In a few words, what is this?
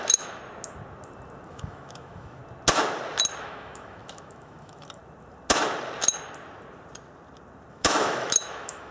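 starter pistol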